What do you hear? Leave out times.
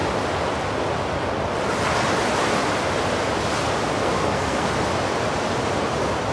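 Steady rushing outdoor ambience, a noise like wind or surf that swells and eases slowly a few times.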